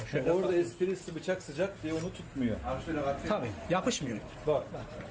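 Speech: a man talking at a moderate level, with no other sound standing out.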